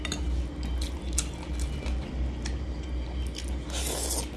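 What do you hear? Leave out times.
Close-miked eating sounds: a person slurping and chewing spicy instant noodles, with frequent short clicks.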